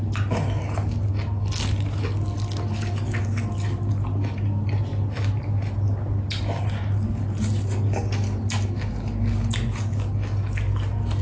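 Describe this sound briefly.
A person chewing and biting raw shrimp dipped in seafood sauce, with fresh herb leaves, close to the microphone: wet crunches and sharp mouth clicks come in quick, irregular runs over a steady low hum.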